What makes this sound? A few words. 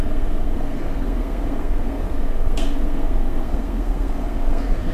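background noise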